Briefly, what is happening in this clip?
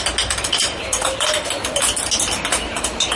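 A ping-pong ball clicking and bouncing on a tile floor as a kitten bats it about: a rapid, irregular run of light hard taps.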